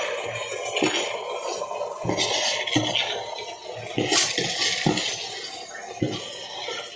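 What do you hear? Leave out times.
Drained, soaked rice tipped from a plastic tub into a pot of coconut milk: a soft rustling slide with scattered taps and clinks as the tub and a metal spatula knock against the pot.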